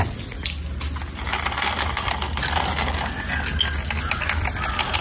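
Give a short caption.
Small toy vehicles rolled by hand along a concrete surface: a steady whir of the wheels, with small clicks and rattles.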